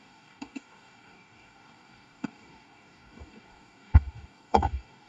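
Scattered clicks of a computer mouse and keyboard: a few light clicks, then two louder ones about four seconds in and again just before five seconds.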